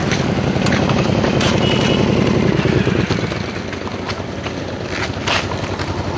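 Cruiser motorcycles running at low speed as they ride close past, with a pulsing engine note that swells to its loudest about one and a half to two and a half seconds in and then eases off.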